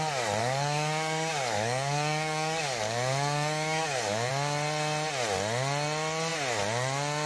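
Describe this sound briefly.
Stihl chainsaw ripping lengthwise through timber.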